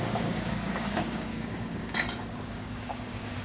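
Steady low mechanical hum, like a motor running nearby, with a couple of faint clicks.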